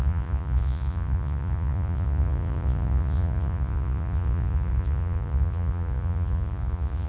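Distant low rumble of a pair of Class 37 diesel locomotives, English Electric V12 engines, pulling away down the line. The drone stays steady with faint engine tones above it.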